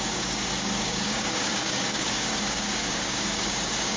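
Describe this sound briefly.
Jackhammer running continuously and loudly, a dense rapid hammering over a steady low hum.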